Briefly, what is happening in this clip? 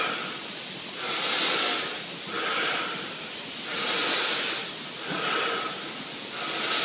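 A man breathing deeply and evenly through his nose while winded from jumping jacks: about five slow in-and-out breaths, each a soft rush of air.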